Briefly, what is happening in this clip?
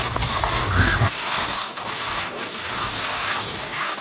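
Light mechanical clicking from the cut-open weed wacker's two-stroke engine being turned over by its pull cord, over a low hum.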